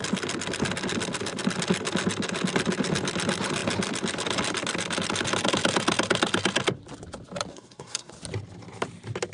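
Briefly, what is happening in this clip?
Hand ratchet turning a 14 mm socket on a seatbelt mounting bolt, giving two long runs of rapid, even clicking.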